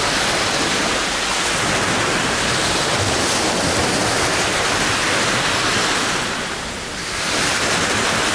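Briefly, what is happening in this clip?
Waves washing in.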